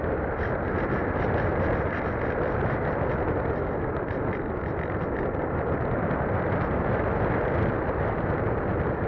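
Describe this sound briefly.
Loud, steady in-flight noise from a camera mounted on a flying RC plane: wind rushing and buffeting over the microphone, mixed with the plane's motor and propeller.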